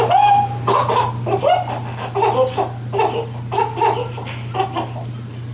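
A baby's voice in a run of short, high, repeated cries, which die away about five seconds in.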